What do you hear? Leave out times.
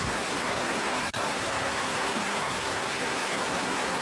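Mountain valley stream rushing steadily, an even, unbroken sound of running water.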